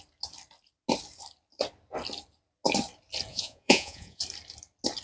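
Raw chicken pieces in a soy sauce marinade being mixed by hand in a stainless steel bowl: short wet squelches, roughly two a second.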